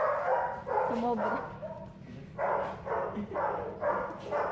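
Belgian Malinois barking in quick runs, about two barks a second, with a pause of about a second between the runs.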